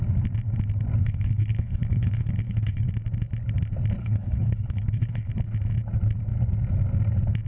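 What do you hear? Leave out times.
A motor vehicle's engine running steadily: a constant low drone with rumble beneath it, holding the same pitch with no revving.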